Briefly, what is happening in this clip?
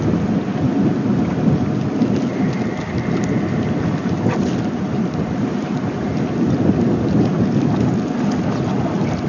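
Strong wind buffeting the microphone: a steady, loud, low rumbling rush.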